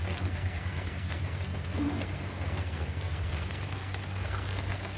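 Steady rain falling on trees and ground: an even hiss dotted with the ticks of single drops, over a low steady rumble.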